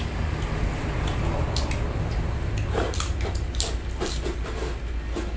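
A person chewing food close to the microphone: irregular crisp crunches, starting about one and a half seconds in and coming in quick clusters, over a steady low hum.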